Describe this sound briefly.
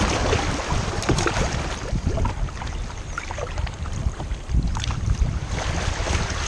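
Fast river water rushing and splashing around a kayak's bow as it runs choppy rapids, with a few sharp knocks. The rush thins out somewhat late on.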